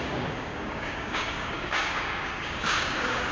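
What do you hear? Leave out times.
Ice hockey play near the net: a steady scrape of skates on ice, broken by about five sharp clacks of sticks and puck.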